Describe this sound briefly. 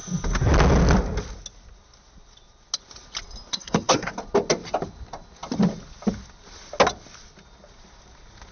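Seat harness of a Yak-52 cockpit being unbuckled: many sharp metal clicks and clinks of the buckles and straps.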